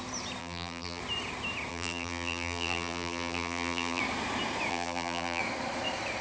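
Diesel locomotive engine idling with a steady low hum that swells slightly midway, while a bird sings a quick series of short downward-slurred chirps, about two a second, that stop about six seconds in.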